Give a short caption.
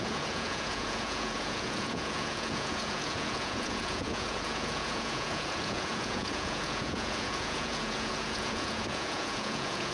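Motorboat under way: a steady rush of water and spray churning along the hull, with the boat's engine humming underneath.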